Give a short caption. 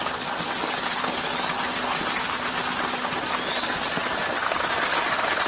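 Water gushing in strong streams from two PVC pipe outlets and splashing onto wet ground and leaves, a steady rushing noise.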